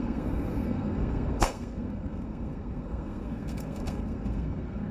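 Plastic gashapon capsule snapping open with one sharp pop about one and a half seconds in, followed by a few faint clicks of the plastic being handled, over steady low background noise.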